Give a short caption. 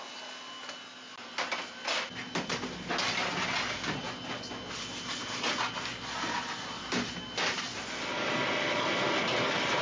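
Bakery handling sounds: a spatula scraping chocolate filling from a steel bowl and a plastic dough scraper working the buns in foil pans, with scattered clicks and taps over a steady machine whine.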